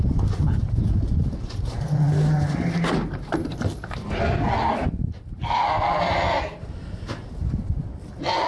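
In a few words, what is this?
sheep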